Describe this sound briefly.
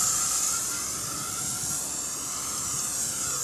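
Walkera V120D02S mini electric RC helicopter in flight: a high motor and rotor whine whose pitch rises and falls as it manoeuvres.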